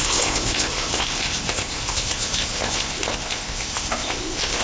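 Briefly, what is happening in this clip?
Eel pieces deep-frying in hot oil in a wok: faint sizzling with many small irregular crackles and pops.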